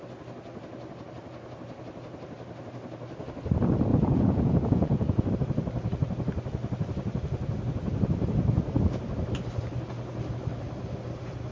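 Antique Emerson ceiling fan running, its motor giving a steady low hum. About three and a half seconds in, the draught from the spinning blades starts buffeting the microphone, a loud, unsteady rumble over the hum.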